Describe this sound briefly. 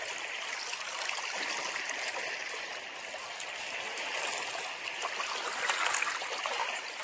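Ocean waves breaking and washing in.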